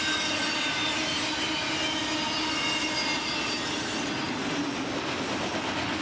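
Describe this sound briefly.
Cars of a BNSF intermodal freight train rolling past: a steady rumble of steel wheels on rail with wheel squeal in several shrill tones that drift in pitch.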